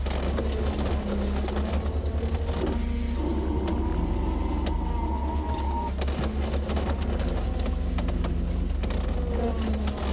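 ZMZ-406 four-cylinder engine of a GAZ Volga 3110 running steadily on freshly flashed Mikas 7.1 ECU firmware, heard from inside the cabin as a constant heavy low rumble.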